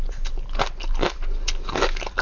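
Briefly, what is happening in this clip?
Close-miked chewing of raw shrimp and tobiko.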